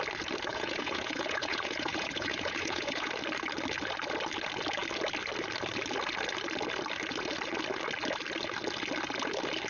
Rue de l'Église, Chindrieux, France - Fontaine
La fontaine et son bassin de 1870 en face de l'église de Chindrieux, sonnerie du clocher à 18h, l'orage commence à gronder, passage d'un 50cc qui peine dans a côte...
France métropolitaine, France, 14 August 2022